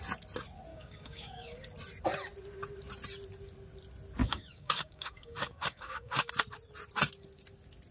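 A boti blade cutting through a river fish's tough skin and bone: a run of sharp cracks and scrapes, a few in the first half and then a quick, loud series from about four and a half seconds in.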